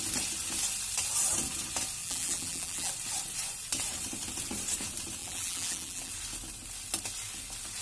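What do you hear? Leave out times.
Onion and dried red chilli paste sizzling in hot ghee in a metal wok, while a spatula scrapes and taps against the pan as it is stirred.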